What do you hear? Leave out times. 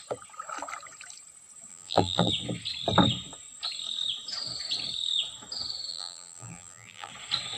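Wooden paddle strokes with knocks against the wooden hull of a small boat and light water sounds.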